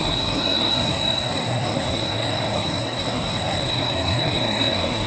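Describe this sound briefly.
Small electric mini food processor running steadily with a high motor whine, its blade churning a thick paste of walnuts, garlic, olive oil and navy beans.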